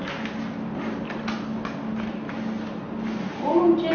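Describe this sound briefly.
Picture cards being dealt one after another onto a wooden tabletop: a string of light taps and slides over a low steady hum.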